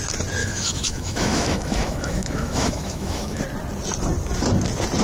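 Light scattered clicks and scraping from a handheld phone being carried while walking, then one loud thump near the end.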